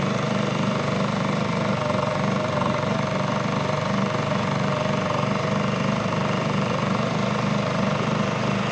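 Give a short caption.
A small boat engine running steadily at one speed, a constant mechanical hum with a few held tones and no change in pitch.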